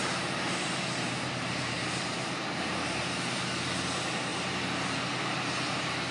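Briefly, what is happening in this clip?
The fishing vessel Northwestern's diesel engine running steadily as the boat moves past at slow speed: a steady low hum.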